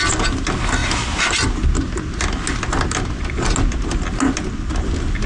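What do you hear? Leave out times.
Scattered light clicks, taps and rustles of hands handling wires and push-on terminals inside a PTAC air conditioner's sheet-metal cabinet.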